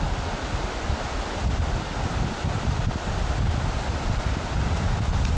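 Steady rush of a shallow creek running over stones, with wind buffeting the microphone in uneven low gusts.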